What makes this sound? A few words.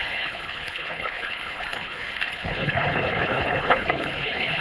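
scuba bubbles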